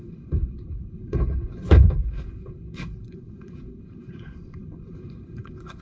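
Handling knocks on a small fishing boat as a landing net is set down and a freshly landed fish is unhooked: a few dull thumps, the loudest about one and a half seconds in, followed by lighter clicks and rustles.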